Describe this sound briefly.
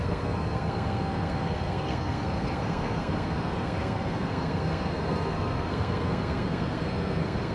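Steady low rumble of ship engines and machinery.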